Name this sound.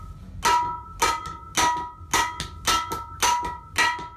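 hammer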